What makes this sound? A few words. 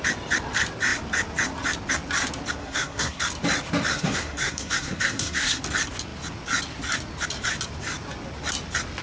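spray can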